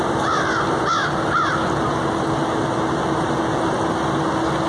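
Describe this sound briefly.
Crows in a flock overhead cawing.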